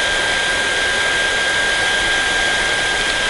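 Steady hiss of a recording's background noise, with a thin, steady high whine running through it.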